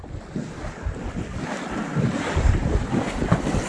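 Wind buffeting the microphone over the steady rush of moving river water, with irregular low gusts.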